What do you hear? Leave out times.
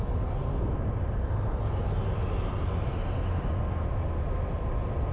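City street traffic mixed with wind rushing over the microphone of a moving bicycle: a steady, even noise with no single event standing out.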